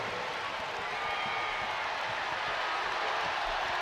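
Arena crowd noise: a steady wash of cheering and chatter from the basketball crowd after a home basket.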